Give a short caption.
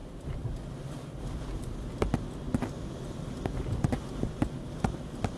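A car driving, heard from inside: a steady low rumble of engine and road noise.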